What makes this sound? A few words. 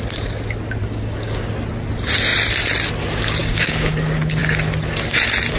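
footsteps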